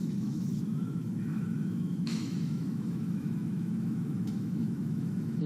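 Steady low background rumble on an open broadcast microphone, with a brief hiss about two seconds in.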